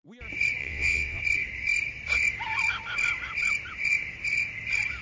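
Crickets chirping in a steady pulsing trill, about two chirps a second, starting after a brief silence.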